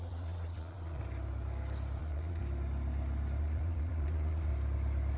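LPG-fuelled Mazda engine of a Hyster forklift running steadily. It dips briefly about half a second in, then picks up and grows gradually louder.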